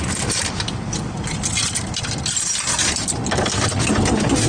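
Small metal pieces jangling and clinking in irregular runs of light rattles.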